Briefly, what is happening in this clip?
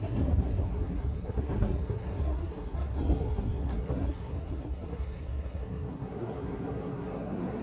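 Train running on the rails.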